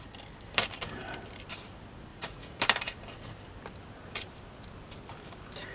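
Loose glass beads clicking lightly against one another as they are picked through by hand: faint, irregular single clicks and small clusters of clicks.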